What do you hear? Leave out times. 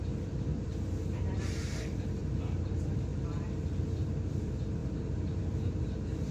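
Inside a stationary single-decker bus, its diesel engine idling with a steady low hum and a steady whine.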